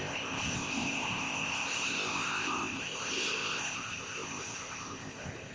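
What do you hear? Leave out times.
Road traffic.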